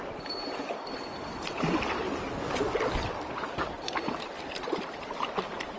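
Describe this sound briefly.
Shallow river current running steadily over a stony bed.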